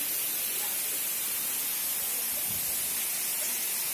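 Water pouring from a chute onto the curved blades of a low-head elliptical-core impulse water turbine, a steady rushing splash.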